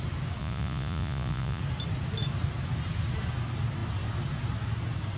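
Steady low background rumble with a thin, constant high-pitched whine above it; two faint short chirps about one and a half seconds in.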